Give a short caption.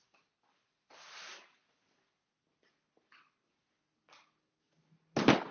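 A brief rustle.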